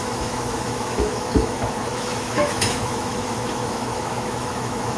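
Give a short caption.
Steady hum and faint hiss from a saucepan of hot frying grease on an electric stove, with a few light knocks.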